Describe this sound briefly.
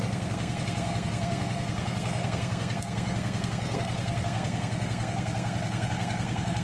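Engine of a crawler-mounted XY hydraulic drilling rig running steadily, with an even, rapid low pulsing.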